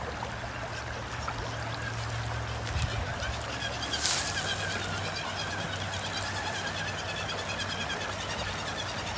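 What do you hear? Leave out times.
Redcat Everest-10 RC rock crawler's electric drive whining as it crawls through a rocky creek.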